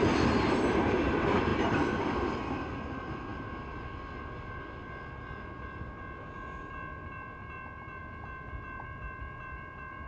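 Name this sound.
freight train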